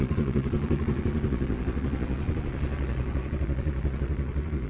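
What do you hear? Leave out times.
Yamaha R3's parallel-twin engine idling steadily, with fast even pulsing.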